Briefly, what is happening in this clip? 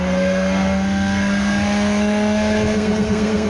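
Kadett GSI's naturally aspirated 2.0 four-cylinder, breathing through an open 4-into-1 header with no air filter, under hard acceleration, heard inside the stripped cabin.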